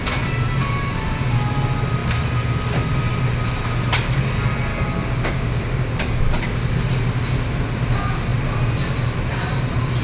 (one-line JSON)
{"title": "Dizheng Rd., Xihu Township - Walking on the street", "date": "2014-01-05 19:45:00", "description": "Walking on the street, In convenience stores, Traffic Sound, Zoom H4n+ Soundman OKM II", "latitude": "23.96", "longitude": "120.48", "altitude": "20", "timezone": "Asia/Taipei"}